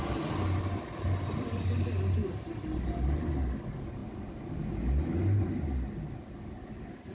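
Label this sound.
vehicle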